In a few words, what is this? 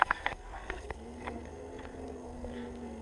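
vehicle engine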